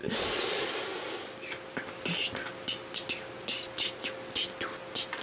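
Small plastic LEGO pieces clicking and tapping as they are handled and pressed together: a string of irregular sharp clicks, after a short soft rustle at the start. A faint steady hum runs underneath.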